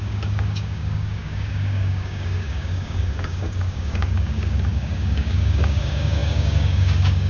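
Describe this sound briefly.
Hard black motorcycle saddlebag knocking and clicking against its chrome mounting posts as it is pressed into place on the rear fender.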